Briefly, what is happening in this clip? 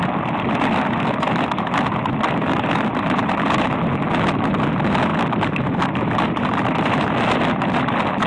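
Mountain bike riding a rough dirt trail, heard from a camera on board: a loud, constant rumble of tyres on loose dirt and stones with a rapid clatter of small knocks and rattles from the bumps.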